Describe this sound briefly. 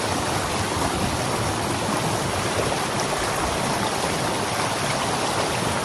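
Water pouring through a breach in a beaver dam, a steady rushing and splashing flow as the pond drains over the gap.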